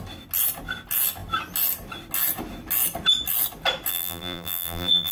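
Hand-cranked steel slip roller turning as a strip of 12-gauge steel is fed back through its three rollers and curved, making a steady rhythm of metallic scraping clicks, about two a second, with short metal pings between them.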